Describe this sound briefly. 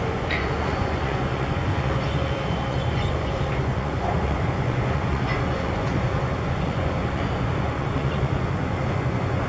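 Steady low throbbing rumble of a container ship's diesel engine as the ship passes close by, with a few faint short high chirps over it.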